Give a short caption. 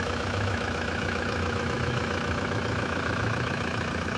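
Toyota Hilux 3.0 D-4D four-cylinder turbodiesel idling steadily.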